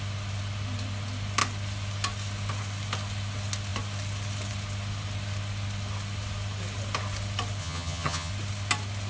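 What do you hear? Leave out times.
Chopped chicken sizzling in a nonstick frying pan on a gas burner, with a steady frying hiss.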